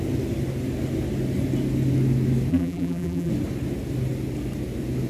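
Steady low hum with a constant low tone over a rumble, with no bird calls heard.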